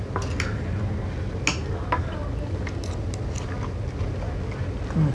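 Knives and forks clicking lightly and scattered against plates as chicken cutlets are cut, with chewing as the food is tasted, over a low steady room hum.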